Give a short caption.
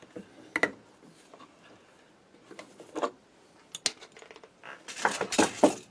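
Steel wrench and socket clinking against hex nuts on a threaded steel bolt, in scattered bursts of clicks and rattles, as two nuts are run down and tightened against each other.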